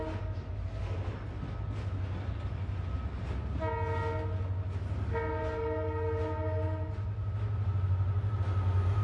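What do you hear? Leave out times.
Train horn sounding in repeated blasts of several steady notes at once: a long blast, a short one, another long one.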